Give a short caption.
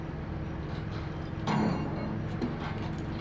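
Sound of tanks being chained down on rail flatcars: an engine running steadily under metal clanks and chain rattles.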